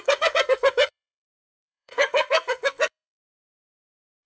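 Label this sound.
gorilla, hyena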